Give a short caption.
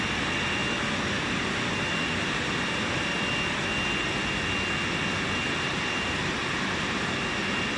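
Steam shrink tunnel and hot air dryer running: a steady rush of steam and blown air, with a thin high whine held throughout.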